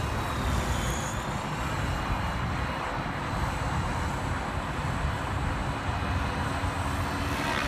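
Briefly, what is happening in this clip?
Align T-Rex 550 radio-controlled helicopter flying at a distance: a steady rotor and motor drone whose whine glides in pitch a couple of times as it manoeuvres.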